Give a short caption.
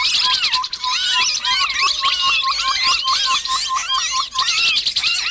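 Grey-headed babbler lure recording: a loud, busy chorus of quick rising-and-falling chirps and chatter. Beneath it runs a train of rapid whistled notes at one pitch, which breaks off and starts again several times.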